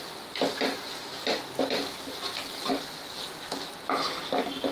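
Wooden spatula stirring and scraping a thick green masala paste as it fries in oil in a black kadhai: irregular scrapes and knocks, a dozen or so, over a soft steady sizzle.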